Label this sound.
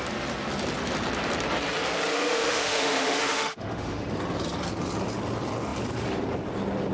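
race car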